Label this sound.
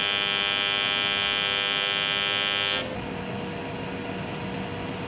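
welding arc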